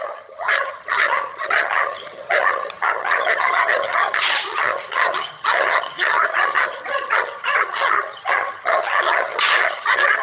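German shepherd barking rapidly and without a break, excited protection-work barking at a man.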